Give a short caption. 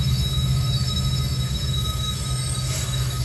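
Union Pacific freight train's six-axle diesel-electric locomotives (GE AC45CCTE, GE ES44AC, EMD SD70AH) rolling slowly past at close range: a steady low engine drone with a thin, steady high-pitched whine above it.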